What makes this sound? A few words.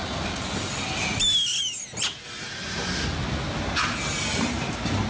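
packaging machine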